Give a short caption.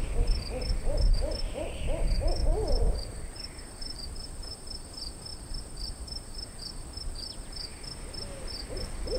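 Night ambience: an owl hooting in several runs of quick repeated notes, over steady cricket chirping and a low rumble.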